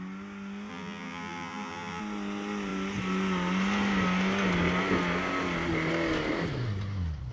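Suzuki Samurai off-roader's engine revving high and steady as it climbs a steep dirt track under load, growing louder as it comes close, over the noise of tyres on loose dirt. The engine note wavers and then drops sharply about six and a half seconds in as it passes and eases off.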